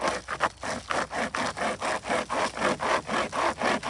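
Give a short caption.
Hand chainsaw (a saw chain pulled by two handles) cutting through a branch about 7 cm thick.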